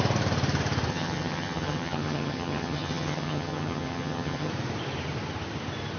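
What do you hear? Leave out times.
Street traffic.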